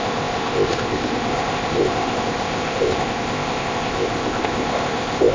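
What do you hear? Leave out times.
Steady rushing of a fast, shallow river flowing over stones.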